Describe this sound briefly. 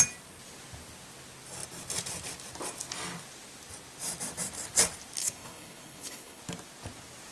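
Broad cleaver sawing the tough rind off a whole pineapple: repeated rasping, scraping strokes through the skin, with the blade knocking on the wooden cutting board now and then.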